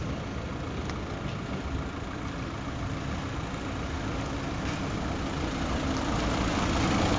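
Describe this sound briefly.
A Volkswagen Caddy van driving past close by on a wet street.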